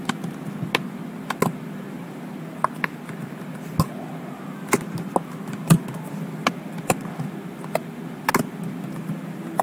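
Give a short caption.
Computer keyboard keystrokes: faint, irregular clicks as a word is typed, about twenty scattered keypresses with gaps between them.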